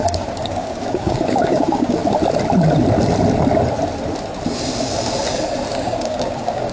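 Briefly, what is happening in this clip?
Scuba diver breathing through a regulator underwater.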